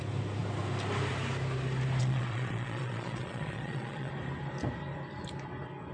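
A motor vehicle's engine hum that swells to its loudest about one and a half seconds in, then fades away about halfway through, with a few light clicks.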